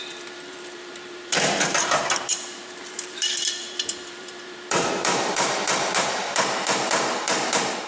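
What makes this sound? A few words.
hammer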